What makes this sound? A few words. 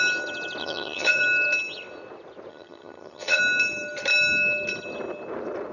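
crossing bell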